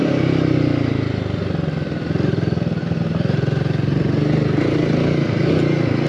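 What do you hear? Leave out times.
Royal Enfield Himalayan 450's single-cylinder engine running under way, its revs repeatedly rising and falling with the throttle.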